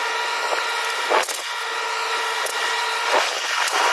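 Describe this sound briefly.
Cordless power tool undoing the engine's sump (oil pan) bolts in short runs.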